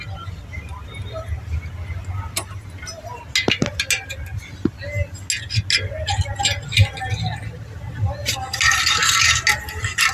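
A steel spanner clinking against the bolts of a tractor clutch pressure plate as they are worked loose: scattered sharp metallic clicks, with a short scraping burst near the end.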